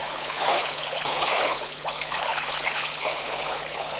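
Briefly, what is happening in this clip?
African elephants drinking at a waterhole: water splashing and trickling as trunks squirt it into their mouths, in uneven swells.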